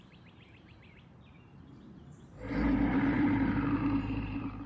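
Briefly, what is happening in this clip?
A sequence of different animal calls.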